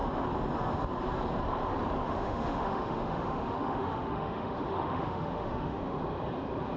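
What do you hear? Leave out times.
GateKeeper's B&M wing coaster train rolling slowly along the steel track out of the station: a steady, even noise of wheels on track, with wind on the ride camera's microphone.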